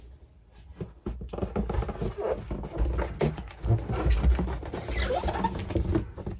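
Cardboard packaging being handled: irregular scraping, rustling and small knocks as the large boxed doll is lifted and turned, starting about a second in, with one sharp knock about three and a half seconds in.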